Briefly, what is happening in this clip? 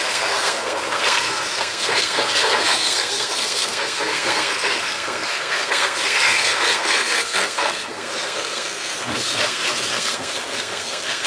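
Pet grooming blower dryer blowing a stream of air through its hose nozzle into a long-haired cat's coat: a steady rushing hiss that swells and dips as the nozzle moves over the fur.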